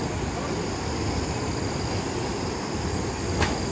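Steady high-pitched insect chorus over a low rumble, with one sharp click about three and a half seconds in.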